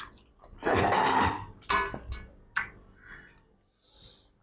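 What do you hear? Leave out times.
Two people eating rice and fish curry by hand from steel platters: chewing and other mouth noises.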